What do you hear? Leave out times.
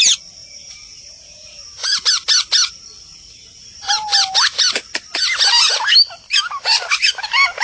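Alexandrine parakeets calling.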